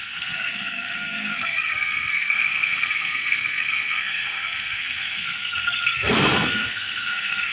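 A steady high-pitched whine, wavering slightly in pitch, over a faint hiss, with one sudden thump about six seconds in.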